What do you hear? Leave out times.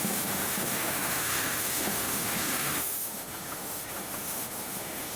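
CNC laser cutter slicing thin sheet steel: a steady hiss from the gas jet at the cutting head.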